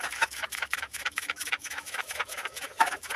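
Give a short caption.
Kitchen knife finely chopping a spring onion on a plastic cutting board.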